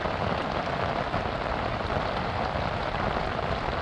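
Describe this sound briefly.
Rain falling steadily on a river, an even, unbroken hiss.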